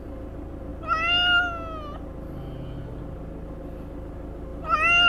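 A Scottish Fold cat meowing twice from inside its pet carrier, two drawn-out calls of about a second each, the first about half a second in and the second near the end, each falling slightly in pitch as it ends. A steady low hum runs underneath.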